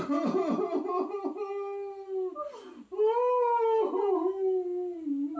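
A puppeteer's voice fake-crying for the bear puppet. It starts with short sobbing catches, then gives long, drawn-out wailing whimpers that rise and fall in pitch.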